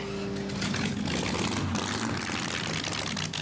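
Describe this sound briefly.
Streamliner C-16's inline sixteen-cylinder engine, built from two Buick straight-eights joined end to end, running loudly at idle with some revs that shift its pitch up and down.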